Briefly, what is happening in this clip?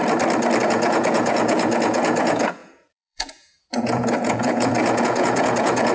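Baby Lock Triumph serger sewing a cover-stitch hem, its needles running at a fast, even rate.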